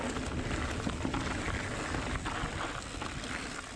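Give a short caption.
Giant Trance X mountain bike ridden along a dirt singletrack: tyres crunching and rolling over dirt, with many sharp clicks and knocks from the bike rattling over bumps, and a low rumble.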